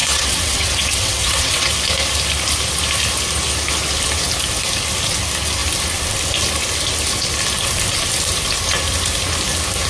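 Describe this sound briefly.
Sliced onion, whole spices and fresh curry leaves frying in coconut oil in a steel pot over medium-low heat: a steady sizzle with scattered sharp crackles.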